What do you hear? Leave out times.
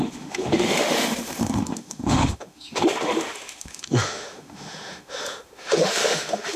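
A hooked carp thrashing at the surface beside a small boat, in irregular bursts of splashing and sloshing water.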